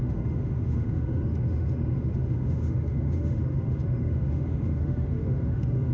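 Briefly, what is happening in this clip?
Cabin noise of a Boeing 737-8 MAX climbing after takeoff, heard inside the cabin beside the wing.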